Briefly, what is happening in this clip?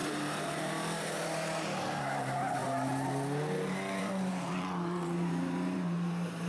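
Several old bilcross cars racing at high revs, their engines sounding together. The pitches rise and fall through gear changes.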